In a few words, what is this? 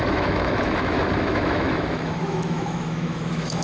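kettle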